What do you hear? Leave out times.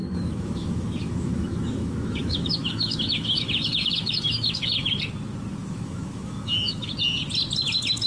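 Small backyard songbirds chirping in short bursts of high calls and quick trills.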